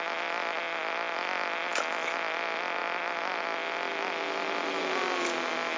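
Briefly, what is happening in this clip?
An engine running steadily, with a slightly wavering drone, broken by four sharp knocks spread through.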